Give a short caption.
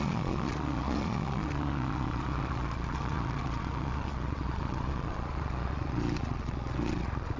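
Motocross bike engine revving up and falling back over and over as it is ridden round a dirt track.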